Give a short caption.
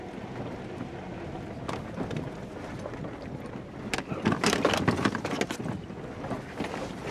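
A 4x4's engine running at low speed as it crawls over a rocky trail, heard from inside the cab, with scattered knocks and clatters of tyres and body on loose rock.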